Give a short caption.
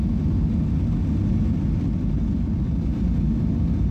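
Steady low rumble inside an airliner's cabin as the aircraft rolls along the ground, engine and wheel noise heard through the fuselage.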